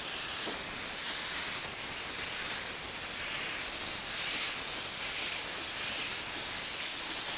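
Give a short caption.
Narrow-gauge 0-6-2 tank steam locomotive hissing loudly and steadily with escaping steam.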